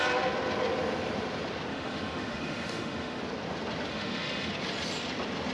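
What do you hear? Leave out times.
Freight locomotive's multi-chime air horn sounding four blasts, long, long, short, long (the standard grade-crossing signal), over the engine rumble and the steady clatter of a double-stack intermodal train's wheels passing on the rails.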